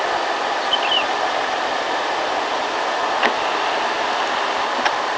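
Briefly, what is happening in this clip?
Diesel engine of a loaded cab-over light truck pulling up a hill, a steady drone.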